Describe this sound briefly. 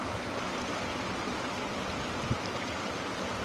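Steady rain falling, an even hiss that holds at the same strength throughout.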